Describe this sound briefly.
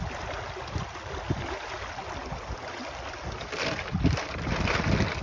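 Wind buffeting the microphone over the rush of water along a sailboat's hull, with a few short knocks.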